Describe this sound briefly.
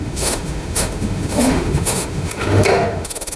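Sharp, irregular clicks and taps from the adjustment wand working in the limit head of a FAAC tubular roller-shutter motor and from the test-lead switch, as the motor is pulsed in the down direction to set its lower limit.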